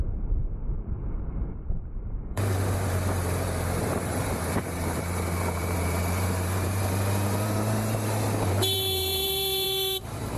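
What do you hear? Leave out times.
Motorcycle engines and road noise heard from the rider's camera across several quick cuts.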